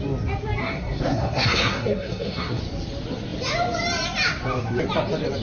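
Chatter of a small crowd, several voices talking over one another, with one raised voice about one and a half seconds in.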